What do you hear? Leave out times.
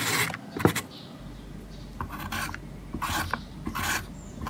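A peeled half-ripe mango rubbed across the metal teeth of a plastic julienne grater, shredding it: two runs of short rasping strokes, about half a dozen each.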